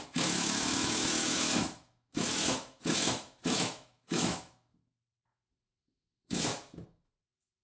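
Cordless Milwaukee drill/driver driving a cabinet screw from inside the cabinet through the back panel into a wall stud. It runs steadily for about a second and a half, then in several short trigger bursts, with one last brief burst a couple of seconds later.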